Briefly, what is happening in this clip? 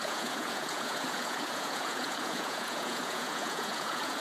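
Shallow stream rushing steadily over rocks.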